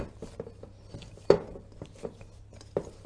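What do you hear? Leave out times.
Shortcrust dough being kneaded by hand in a glass bowl: soft, irregular thuds and knocks as the dough is pressed and pushed against the glass.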